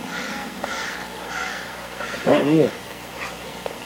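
A crow cawing three times in quick succession. Just past the middle comes a short, louder call from a person's voice.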